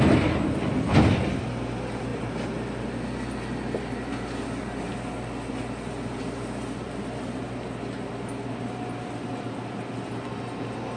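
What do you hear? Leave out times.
Seibu 2000 series commuter train standing at a platform with a steady low hum.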